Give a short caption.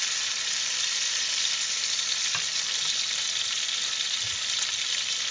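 Chopped garlic and fresh red chillies sizzling in hot oil in a nonstick frying pan, stirred with a spatula that scrapes and ticks against the pan now and then.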